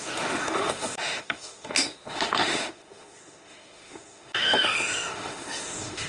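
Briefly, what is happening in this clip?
Pine blocks and a steel square being handled on a wooden workbench.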